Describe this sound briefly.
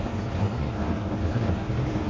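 Covered hopper cars of a long freight train rolling past close by: steel wheels running steadily on the rails in a continuous rumble.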